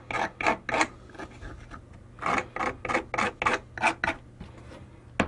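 An X-Acto knife with a chisel blade scraping the broken-out edges of drilled holes on the back of a masonite panel, cleaning off the chaff so the LEDs and switches will fit. It goes in quick strokes, about four or five a second, in bursts with short pauses between them.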